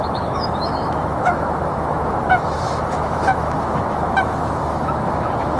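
Four short, pitched bird calls about a second apart over a steady background hiss, with faint high chirps of small birds near the start.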